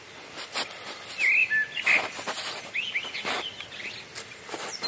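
Footsteps crunching on a patch of old granular snow, irregular steps, with short bird chirps over them, loudest about two seconds in.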